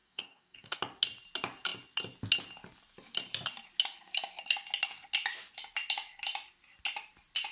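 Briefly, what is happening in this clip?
A metal spoon clinking quickly and repeatedly against a drinking glass, stirring baking soda slaked with white wine vinegar, with a ringing glassy tone.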